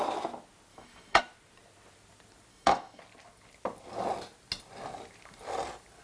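Kitchenware handled against a ceramic mixing bowl of noodle kugel mixture: two sharp knocks about a second and a half apart, with softer scraping and shuffling between and after them.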